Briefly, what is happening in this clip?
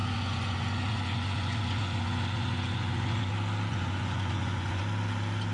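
John Deere 6510 tractor's six-cylinder turbo diesel running steadily under load, pulling two John Deere 1590 seed drills while planting.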